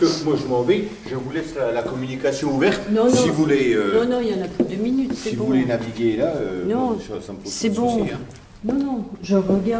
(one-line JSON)
{"title": "Agnès - Salle de classe / Travexin, France - Agnès salle de classe", "date": "2012-10-21 15:00:00", "description": "Agnès revient dans l'ancienne école, lieu de son enfance.\nDans le cadre de l’appel à projet culturel du Parc naturel régional des Ballons des Vosges “Mon village et l’artiste”", "latitude": "47.94", "longitude": "6.83", "altitude": "576", "timezone": "Europe/Paris"}